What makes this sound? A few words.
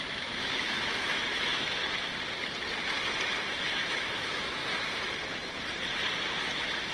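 waves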